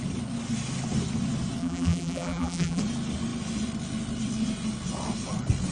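Outboard boat motor running steadily with a low, even hum, with a few short knocks on top.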